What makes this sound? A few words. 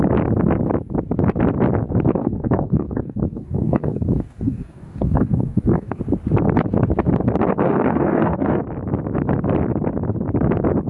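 wind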